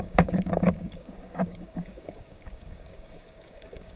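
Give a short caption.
Underwater sound picked up through a GoPro Hero3's waterproof housing: water moving and sloshing around the camera, with scattered sharp knocks and clicks.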